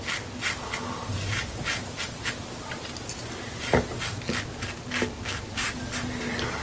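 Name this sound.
razor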